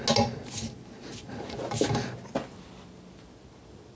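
A few sharp metallic clicks and scrapes, the loudest about a quarter second in, as a hand tool is set into and turns the bedknife screws on a Toro DPA cutting unit's bedbar, the screws coming loose.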